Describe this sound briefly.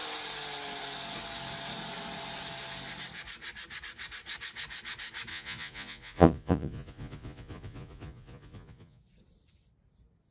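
Sandpaper rubbed by hand over a turned wooden bowl: first a steady sanding hiss with a faint hum that drops in pitch.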